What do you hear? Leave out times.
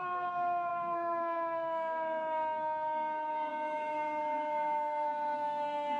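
Fire truck siren sounding as the apparatus passes: the pitch rises quickly.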